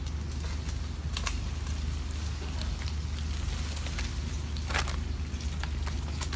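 Plastic snack wrappers crackling as monkeys rummage in a pile of packaged snacks and bananas: scattered sharp crinkles and clicks, the loudest about four and a half seconds in, over a steady low hum.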